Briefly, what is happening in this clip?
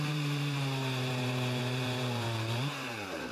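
Stihl MS 440 two-stroke chainsaw running at full throttle in an Alaskan chainsaw mill, its chain ripping lengthwise through a southern yellow pine log.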